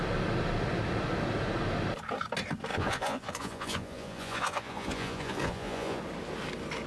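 Steady road noise inside a moving car, then a quick run of sharp clicks and knocks from the interior door handle and latch as the car door is opened, with two more single clicks a little later.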